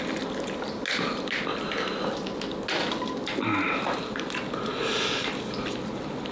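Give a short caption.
Gloved hands tearing apart a steamed black H'Mông chicken: wet, squishy pulling of the meat with several sharp cracks as the wing and thigh joints snap.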